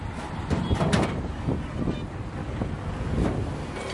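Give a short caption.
Wind rumbling on the microphone, with several sharp knocks and clatters as the steel stall and its charcoal grill tray are handled.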